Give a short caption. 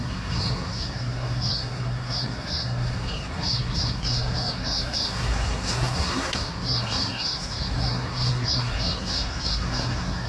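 A small animal chirping.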